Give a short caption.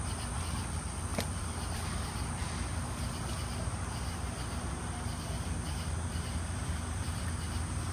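Night insects trilling steadily, with a low hum beneath.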